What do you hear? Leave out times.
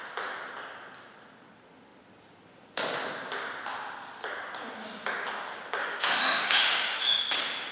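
Table tennis rallies: the ball clicking sharply off paddles and table in quick alternation.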